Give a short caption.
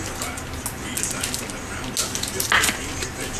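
Hands handling a stack of football trading cards just pulled from a pack.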